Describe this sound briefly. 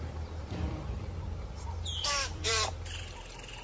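Eagle screeches, harsh and raspy.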